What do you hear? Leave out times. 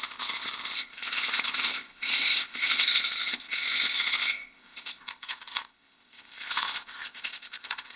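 Hand file scraping along the cut edges of a metal electrical-box lid, deburring a freshly ground opening. It starts with long, steady strokes.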